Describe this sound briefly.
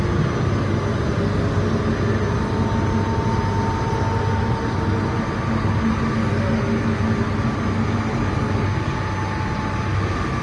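YANG EAGLE 450 CNC horizontal machining center running with its spindle turning.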